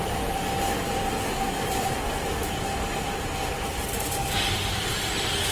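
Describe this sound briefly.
Metal-workshop machinery running with a steady hum and one constant whine.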